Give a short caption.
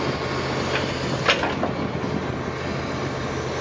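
Excavator-mounted hydraulic vibratory plate compactor running against gravel, with the excavator's diesel engine running under it.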